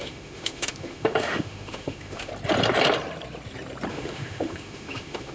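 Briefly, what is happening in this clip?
Water sloshing and trickling around a floating boat lift's frame and air bags as it is pushed through the shallows.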